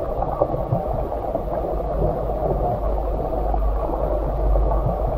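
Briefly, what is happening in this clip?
Muffled underwater sound of a freshwater stream picked up by a submerged camera: a steady low rumble and hiss of moving water, with faint scattered ticks.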